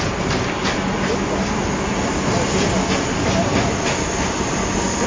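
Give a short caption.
Melbourne suburban electric train passing and pulling away, its wheels giving a rapid clickety-clack over the rail joints.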